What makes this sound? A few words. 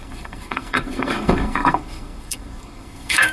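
hand tools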